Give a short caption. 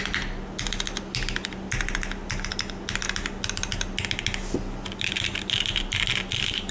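Typing on a TGR x Singakbd Unikorn mechanical keyboard with lubed Cherry MX Black linear switches (205g0, TX films), an aluminium plate, a drop-in o-ring mount and GMK keycaps. Rapid keystrokes run with a couple of brief pauses.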